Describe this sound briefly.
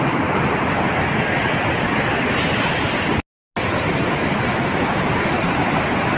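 Waterfall rushing.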